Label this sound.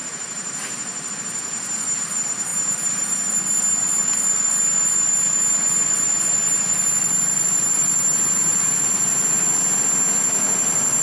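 cicadas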